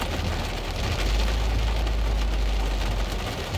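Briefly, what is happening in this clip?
Rain pattering on a car's windshield and roof, heard from inside the cabin, over the low rumble of the car driving along a dirt road.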